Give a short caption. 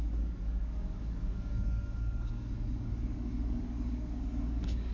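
A vehicle's engine and road noise heard from inside the cabin while driving.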